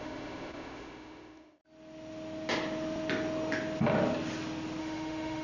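Steady low hum broken by a brief dropout, then a few light clicks and one sharp knock about three and a half seconds in.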